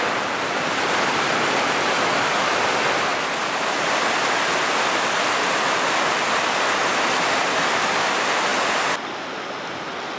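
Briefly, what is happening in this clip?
River rapid: whitewater rushing over and around boulders, a steady dense rush.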